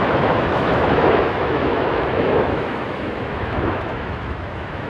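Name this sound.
jet airliner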